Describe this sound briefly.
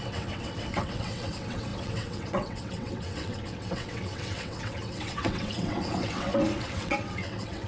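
Kitchen work: a steady hiss with scattered light clicks and knocks of utensils and dishes.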